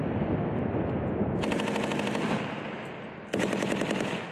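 The long, fading echo of an explosive charge's blast, overlaid by two bursts of rapid automatic gunfire, each about a second long, starting about one and a half seconds in and again about three and a half seconds in.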